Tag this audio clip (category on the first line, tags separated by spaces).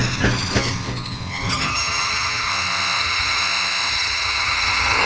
Sound effects > Objects / House appliances
banging impact violin